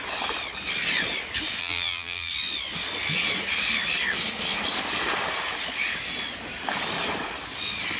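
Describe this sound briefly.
A flock of gulls squabbling, with many short squawking calls overlapping all the way through, over small waves washing onto the shore.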